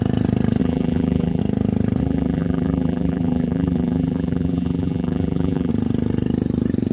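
Yamaha Bear Tracker 250 ATV's single-cylinder four-stroke engine running steadily at low speed with an even pulse while the quad wades through floodwater.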